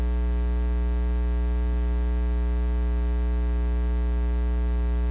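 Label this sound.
mains hum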